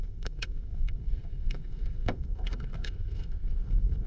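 Wind buffeting the microphone with a heavy low rumble, and a scattering of light clicks and taps from hands working a plastic fishing float and line.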